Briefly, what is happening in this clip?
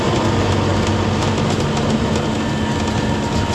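Cabin noise inside a moving Volvo B9TL / Wright Eclipse Gemini 2 double-decker bus: the diesel engine and driveline hum rises and falls with speed, with a whine rising in pitch as it pulls away. Road noise runs underneath, with small rattles from the fittings.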